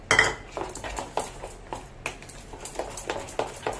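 Spoon beating thick besan (gram-flour) batter in a plastic bowl: a quick, irregular run of knocks and wet slaps, about four a second, the first the loudest.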